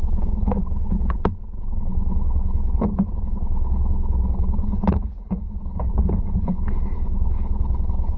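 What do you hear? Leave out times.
Small Mercury 3.5 hp outboard motor on a kayak, running steadily with a low drone and sharp knocks now and then.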